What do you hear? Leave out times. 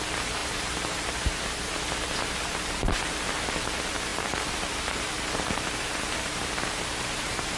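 Steady hiss of an old film soundtrack with a faint steady hum, broken by a few scattered clicks and pops.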